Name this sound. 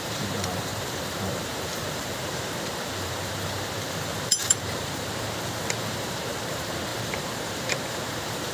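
steering rack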